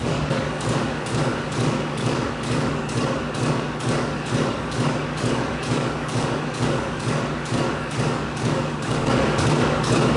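Mechanical power press stamping steel strip fed from a coil, with rhythmic impacts about two a second over a steady machine hum. It gets louder about eight and a half seconds in.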